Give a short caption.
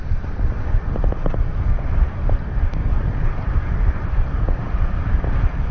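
Wind buffeting the microphone of a bike-mounted action camera while riding at speed, a loud steady low rumble.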